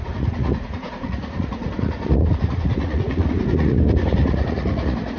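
Distant steam locomotive of the Brocken narrow-gauge railway running through the forest, heard as a low rumble. Irregular low gusty thumps sound on the microphone, the strongest about two seconds in.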